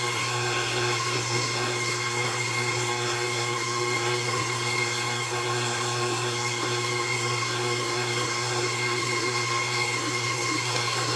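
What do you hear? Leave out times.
Proxxon PD 150/E mini lathe running steadily at constant speed, an even motor hum with a steady high whine.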